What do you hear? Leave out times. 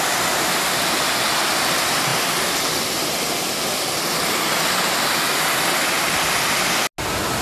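Steady rushing of a waterfall and its rocky stream, a continuous even wash of water noise.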